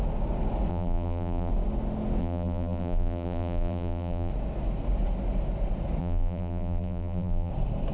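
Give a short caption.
Car engine heard from inside the cabin, pulling hard in third gear with its pitch rising from about 2,800 to over 4,000 rpm.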